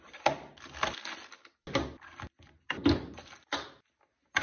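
A cardboard pistol box and an airsoft gas pistol with its magazine being handled and set down on a table. It makes a series of about seven sharp knocks and thunks with some rustle, several cut off abruptly.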